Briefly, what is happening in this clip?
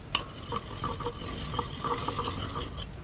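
Metal spoon stirring beetroot juice and egg in a glass bowl, clinking and scraping against the glass: a few sharp clinks.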